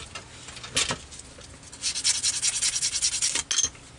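A small plastic model-kit part being sanded: a brief scrape, then a quick run of rapid rubbing strokes, with a sharp click just after they stop.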